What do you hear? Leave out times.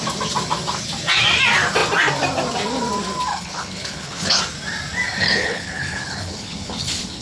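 A puppy and a kitten play-fighting.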